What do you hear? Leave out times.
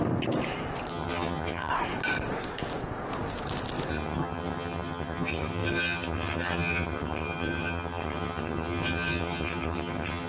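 Metal fork clinking and scraping against a ceramic dinner plate in short, scattered strokes, some with a brief ring.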